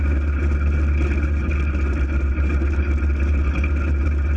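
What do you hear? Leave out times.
Polaris RZR 800 side-by-side's twin-cylinder engine running at a steady pace, a loud, even drone with no clear revving.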